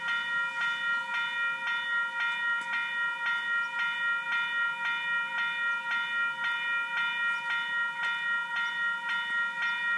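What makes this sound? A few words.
crossing bell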